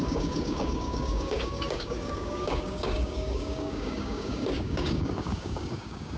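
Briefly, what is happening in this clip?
Meitetsu electric train pulling away from the platform and passing close by. A steady whine rises in pitch as it speeds up, over a low rumble, and the wheels give sharp clacks over rail joints as the cars go past.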